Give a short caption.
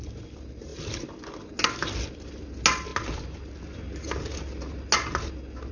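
Two wooden salad servers tossing a dressed salad in a stainless steel bowl. The leaves and vegetables rustle wetly, broken by sharp clacks several times as the wood strikes the bowl.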